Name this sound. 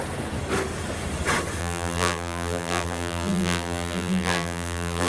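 train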